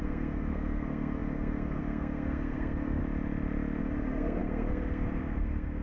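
Honda CRF250L's single-cylinder four-stroke engine running at steady revs while being ridden, under a steady rush of wind and road noise. It fades away near the end.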